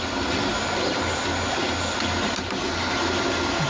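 Hornby Terrier OO gauge model locomotive running along the track, its small electric motor and wheels growing louder over the first second, then running steadily. A few sharp clicks come around the middle.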